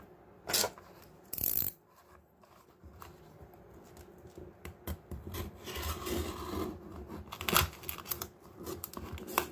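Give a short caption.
Snap-off utility knife blade cutting a clear plastic blister away from a cardboard toy-car card: irregular scrapes, crackles and clicks of the plastic, with a few longer scraping strokes.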